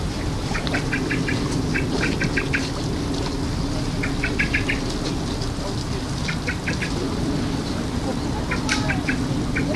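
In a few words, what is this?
animal call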